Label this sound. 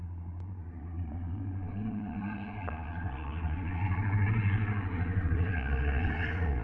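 diesel train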